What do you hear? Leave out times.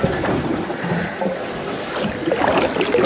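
Water lapping against the side of a drifting boat, a steady wash with a few faint clicks of tackle being handled.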